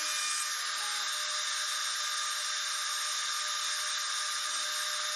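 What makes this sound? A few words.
CNC router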